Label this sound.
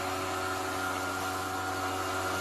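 backpack blower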